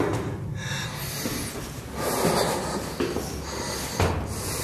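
A man breathing hard, winded from climbing a tower stairway, with a few short soft knocks.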